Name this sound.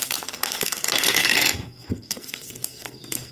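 plastic bag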